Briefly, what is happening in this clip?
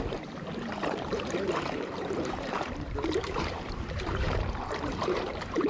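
Water lapping and splashing around a float tube on a lake.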